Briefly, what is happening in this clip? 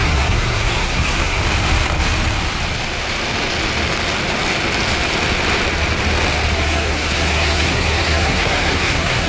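Torrential rain beating on a moving vehicle, with the steady low rumble of its engine and tyres on the flooded road underneath.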